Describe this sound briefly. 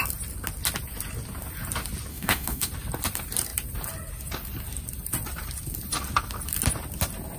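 Firewood burning in a portable fire grate, crackling with irregular sharp pops, a few much louder than the rest.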